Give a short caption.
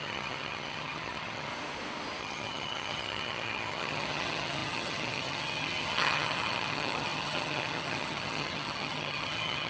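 Engine assembly line noise in a car plant.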